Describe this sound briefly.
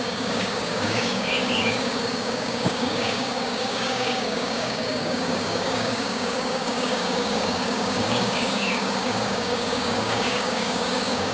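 A large mass of honeybees buzzing in a steady, dense hum around a hollow-log hive as several colonies are merged into it, with faint light clicks here and there.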